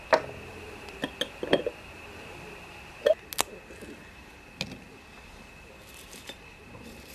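Dried calendula, lavender and a dried orange slice being handled and dropped into a small ceramic bowl: a scatter of light clicks, taps and crisp crackles, over a faint steady high whine.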